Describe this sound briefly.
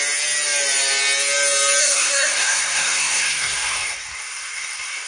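Power saw cutting vent openings into a car bonnet panel.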